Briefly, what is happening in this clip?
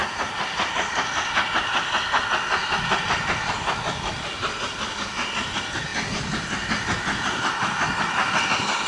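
GWR Manor class two-cylinder 4-6-0 steam locomotive 7802 'Bradley Manor' hauling a passenger train under steam, its exhaust beating in a steady rhythm.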